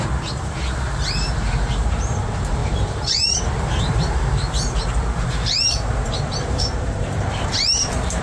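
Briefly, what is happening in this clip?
Fife canaries calling.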